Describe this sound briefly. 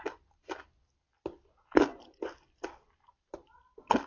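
Raw pea eggplants (cepoka) being chewed close to the microphone.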